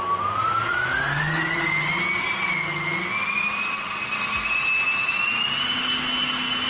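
3D-printed 100 mm dual-propeller electric ducted fan, driven by two DYS 3530 1700 KV brushless motors with both propellers turning the same direction, spooling up under throttle. Its whine climbs steadily for about six seconds and then holds at full throttle. The fan is noisy for the thrust it gives, which the builder puts down to turbulent flow from the same-direction propellers.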